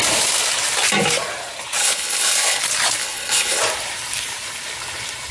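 Banana leaves and plastic rustling and crinkling as they are laid over a pot of rice on a wood-fire hearth, with a sharp knock about a second in, then a quieter stretch with faint rustles.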